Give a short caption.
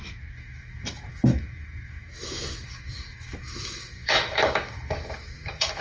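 Sharp metallic clinks and knocks of a wrench and bolts being handled while unbolting a mower transmission.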